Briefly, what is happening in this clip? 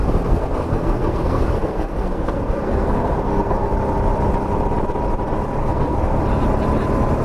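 Go-kart motor running at speed, heard from the driver's seat.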